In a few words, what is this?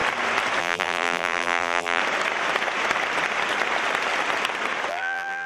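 applause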